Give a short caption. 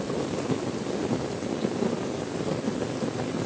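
Steady rain falling on a car's windows and body, heard from inside the car as an even, unbroken patter.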